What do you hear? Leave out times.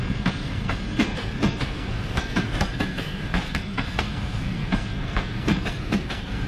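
Passenger coaches of a departing train, hauled by an EP1M electric locomotive, rolling past with a continuous rumble. Their wheels clack over the rail joints in a dense, uneven run of knocks.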